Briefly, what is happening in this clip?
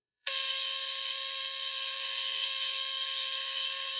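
Honeywell TC49D hardwired smoke detector's Kobishi CLB-27 mechanical squealer horn sounding on a test-button press.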